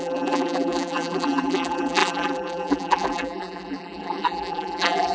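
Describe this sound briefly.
Tree-felling machine at work: a steady machine whine that steps up and down in pitch, with repeated sharp knocks and cracks of wood.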